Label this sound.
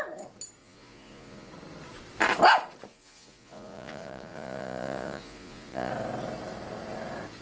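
dog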